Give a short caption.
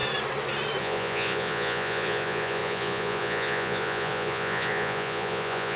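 A steady low buzzing hum.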